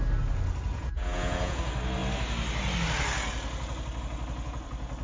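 Motorcycle engine running with an even, low pulsing beat.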